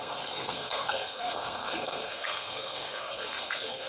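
Small wet squishes and clicks of hands pulling the guts out of a large slit-open tilapia, the sharpest click about a second in, over a steady high hiss.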